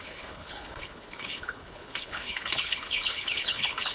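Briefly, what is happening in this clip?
Birds chirping faintly, with a few light clicks.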